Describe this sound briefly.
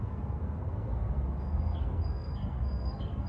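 Steady low rumble of road traffic.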